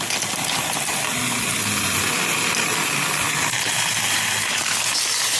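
Hot aluminum castings in tin-can flasks being quenched in a bucket of water, the water hissing and sizzling into steam. The hiss builds and is loudest near the end, with a few sharp clicks.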